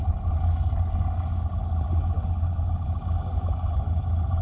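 Steady low underwater rumble of moving water, heard through a submerged camera's microphone, with no distinct events.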